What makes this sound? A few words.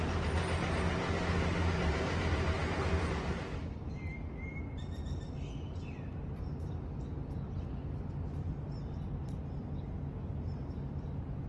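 birds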